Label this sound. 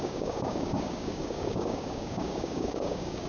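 fireworks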